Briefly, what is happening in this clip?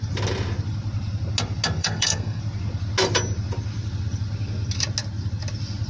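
Scattered metallic clinks and taps of tools and fittings as hoses are fitted to an air-conditioning compressor.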